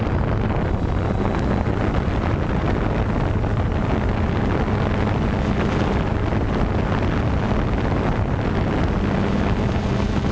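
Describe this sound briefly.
DJI Phantom 2 quadcopter's four electric motors and propellers heard close up from its onboard camera: a steady buzzing hum over a heavy rush of prop wash on the microphone.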